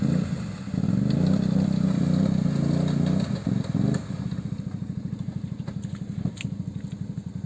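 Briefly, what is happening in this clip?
Quad bike (ATV) engine running under load as it pushes through deep mud and water, revving up and easing off in several surges.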